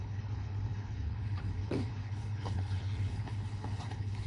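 Steady low hum in the room, with one sharp knock about two seconds in and a few faint taps after it, as a small plastic polish bottle and a cardboard kit box are handled on a table.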